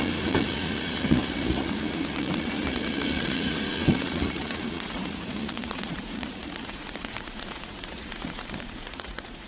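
Intercity passenger coaches rolling away along the track, wheels knocking over rail joints with a faint whine, fading out over the first half. Steady rain follows.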